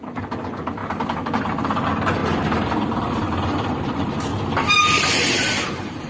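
Himalaya amusement ride's cars rolling around their track as the platform turns, a steady rumbling clatter that builds over the first couple of seconds. Near the end a loud hiss, about a second long, cuts off sharply.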